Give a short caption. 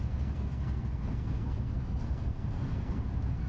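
Loud, steady rush and rumble of two trains crossing at speed. The coaches of a Humsafar Express are running past close alongside, heard from the open door of a moving Indian Railways coach.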